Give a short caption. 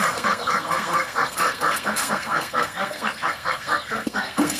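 Wet squelching and clicking of marinated pork pieces being kneaded by hand in a plastic bowl.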